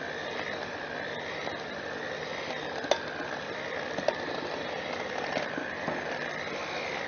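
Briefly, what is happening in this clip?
Electric hand mixer running, its beaters whisking egg yolks and sweetened condensed milk in a glass bowl. The motor's whine wavers in pitch, with small clicks of the beaters against the bowl.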